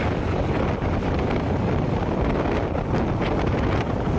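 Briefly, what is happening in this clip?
Wind rushing over the microphone of a moving motorcycle, a steady heavy rush of noise with the bike's running noise beneath it.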